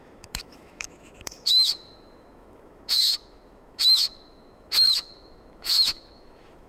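A small plastic emergency whistle built into a paracord bracelet's buckle, blown in five short, shrill, high-pitched blasts about a second apart, each with a brief ringing tail; it is really powerful. Before the blasts come a few light clicks from the buckle being handled.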